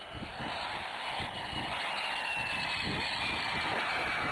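Miniature turbine engine of a radio-controlled A-10 model jet in flight: a rushing jet noise that swells about half a second in as the plane comes closer. Over it is a real high-pitched whine that slowly drops in pitch as the jet passes.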